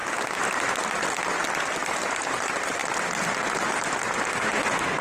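Audience applauding, many hands clapping at once, thinning out in the second half.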